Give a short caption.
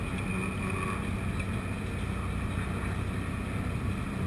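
A sailboat's engine hums steadily at a constant speed while the boat motors along, with water washing past the hull and wind on the microphone.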